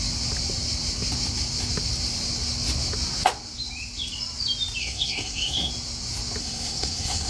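Steady high-pitched drone of insects, with a run of quick bird chirps around the middle. A knife slicing a red onion taps on a cutting board, sharpest once about three and a half seconds in.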